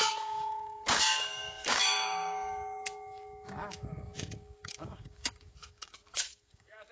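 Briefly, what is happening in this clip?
A string of pistol shots in quick succession, with steel targets ringing like bells after the hits. Further shots come after a couple of short pauses.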